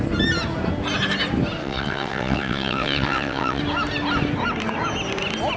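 A flock of gulls calling, with many short, arched cries overlapping; near the middle, one gull gives a quick run of repeated cries, about four a second.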